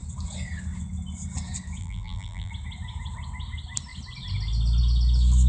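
A bird chirping in a rapid, even series of short high chirps, about six a second, for a couple of seconds. A low steady hum rises in the last second and a half.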